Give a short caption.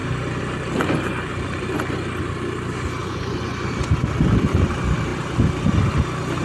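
Motorcycle engine running steadily while riding.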